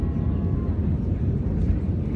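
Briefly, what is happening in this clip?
Cabin noise of an Airbus A320 climbing out just after takeoff: a steady, loud low rumble of the engines at climb power and the airflow over the fuselage.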